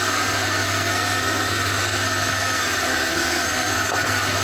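Steady whirring hum of a 3D printer running, with a faint click about four seconds in.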